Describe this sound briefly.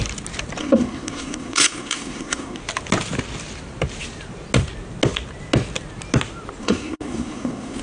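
Small hafted axe chopping a green sapling pole against a log.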